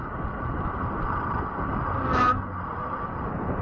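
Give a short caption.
Fat-tire e-bike riding along pavement: a steady motor whine over the rumble of the tires.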